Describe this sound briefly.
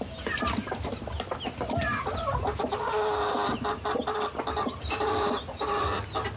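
Domestic hens clucking in a farmyard, a busy run of short calls.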